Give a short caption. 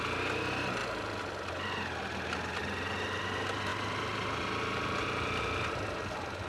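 Motorcycle engine running as the bike pulls away and rides along a road.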